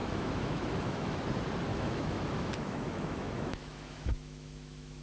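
Steady hiss of recording background noise. About three and a half seconds in there is a sharp click, then a low thump, as of the recorder or microphone being handled. After the click the hiss drops away and a faint steady electrical hum remains.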